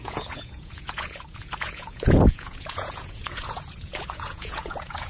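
Wading through shallow seawater on a rocky tidal flat: small splashes and trickles with each step, and a single loud low thump a little over two seconds in.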